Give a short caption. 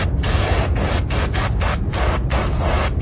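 Aerosol spray-paint can hissing in many short bursts and some longer ones, starting and stopping throughout as paint is sprayed onto fabric.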